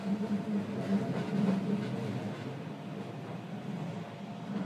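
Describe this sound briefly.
Iyotetsu 3000-series electric commuter train (ex-Keio Inokashira Line 3000 series) running on the line, heard from the cab: a steady rumble of wheels and running gear with a faint steady hum.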